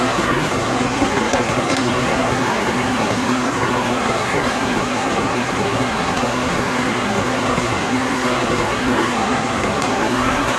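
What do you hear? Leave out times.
Steady mechanical hum with a low, even drone. A few faint light clicks come through, such as tongs touching the food.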